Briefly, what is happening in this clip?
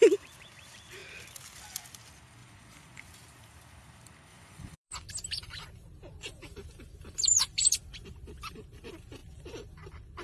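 A beaver eating a hibiscus flower.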